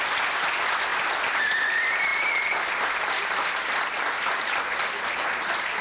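An audience applauding steadily, with a brief high whistle rising slightly about one and a half seconds in.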